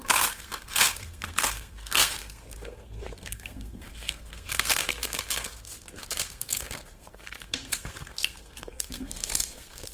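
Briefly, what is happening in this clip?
Eating sounds: crunching and chewing of mouthfuls, with fingers mixing and scooping food on a steel plate.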